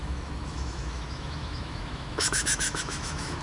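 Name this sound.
outdoor ambience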